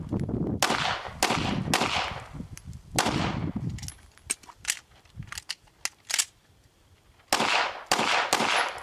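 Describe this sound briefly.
Semi-automatic pistol fired in quick strings of shots, each shot ringing out briefly.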